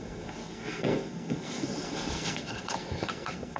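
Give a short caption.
A pair of sneakers being handled and set down on a cardboard shoebox.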